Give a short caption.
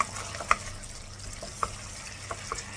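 A spoon stirring and mashing a wet tomato mixture as it sautés in a nonstick frying pan: soft wet stirring noise with scattered light taps of the spoon against the pan, over a low steady hum.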